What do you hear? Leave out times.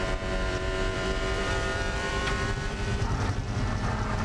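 Spec Miata's Mazda MX-5 four-cylinder engine at racing revs, heard from inside the stripped cabin: the pitch climbs in each gear and breaks off at several gear changes, dropping back under braking before climbing again.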